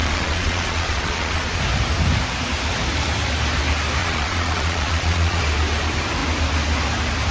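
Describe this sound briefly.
Fountain jets splashing steadily into a tiled basin, an even rushing water noise with a low rumble underneath.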